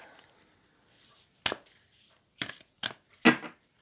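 A tarot card deck being handled: four sharp snaps or taps in the second half, the last the loudest.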